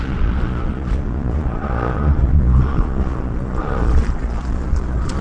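Steady low outdoor rumble, with a few faint scattered scuffs and ticks.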